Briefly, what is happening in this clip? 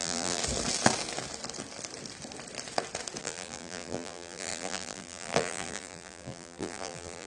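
Pieces of wild boar meat sizzling in fat on a round grill pan, a steady hiss with scattered crackles.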